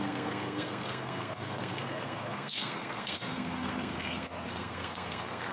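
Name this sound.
bird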